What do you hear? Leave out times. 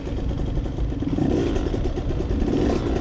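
Motocross dirt bike engine heard from the bike itself, revving up and down as it rides, the pitch rising and falling between shifts and throttle changes.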